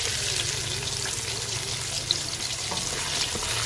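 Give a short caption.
Gram-flour-battered fish pieces deep-frying in hot oil in a steel wok: a steady crackling sizzle as a wooden spatula turns them.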